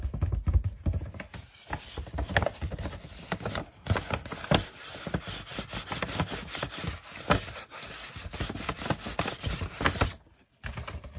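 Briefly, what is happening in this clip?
Close ASMR handling sounds with dense crinkling, crackling and tapping. First a plastic bottle is squeezed and handled.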